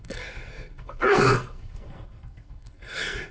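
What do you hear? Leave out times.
A man coughing hard in a regular series.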